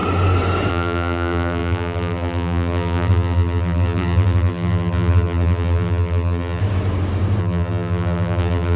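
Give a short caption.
New York City subway train with a heavy low rumble.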